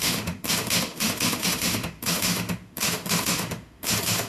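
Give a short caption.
Litton Royal 203 manual portable typewriter being typed on: quick runs of key strikes.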